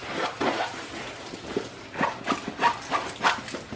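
Crinkling and rustling of a diamond painting canvas under its plastic film as it is rolled backwards by hand, in short irregular crackles that grow denser about halfway through.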